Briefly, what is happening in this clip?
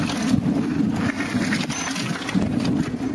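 Wind rushing over the microphone of a camera riding on a downhill mountain bike, steady and loud, with frequent small knocks and rattles from the bike running over rough trail.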